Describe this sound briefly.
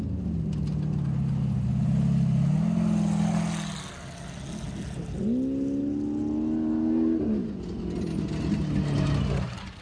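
Off-road race vehicles driving along a dirt course, their engine notes repeatedly climbing and dropping as the throttle is worked.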